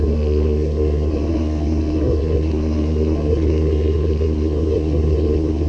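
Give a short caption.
Cabin drone of a Cessna 172M Skyhawk in flight: its four-cylinder Lycoming O-320 engine and propeller running steadily at a constant power setting, loud and even.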